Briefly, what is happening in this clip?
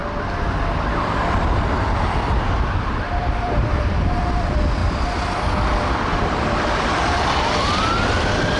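UK police car sirens sounding over road traffic noise.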